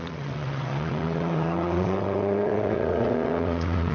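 Car engine accelerating, fading in and growing louder, its pitch rising steadily.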